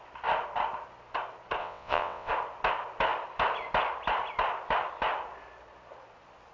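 Hammering: a hammer striking nails into wood in steady blows, about three a second, that stop about five seconds in.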